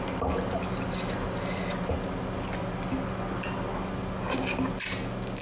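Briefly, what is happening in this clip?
Close-up eating of instant noodles: quiet chewing and mouth sounds, with scattered sharp clicks of a metal spoon and chopsticks against a ceramic bowl.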